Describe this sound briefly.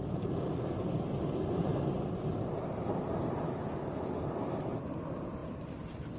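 Hand-cranked forge blower driving air through a pipe into a charcoal fire.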